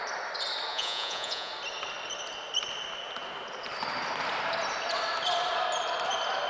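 Basketball game sounds: sneakers squeaking again and again on a hardwood court, with a ball bouncing and a few knocks, over the steady murmur of a large hall with voices.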